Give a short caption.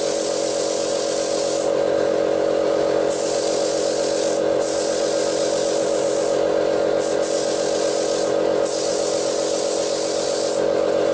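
Paint spray gun spraying primer, hissing in repeated spurts with short breaks as the trigger is pulled and released, over a steady motor hum.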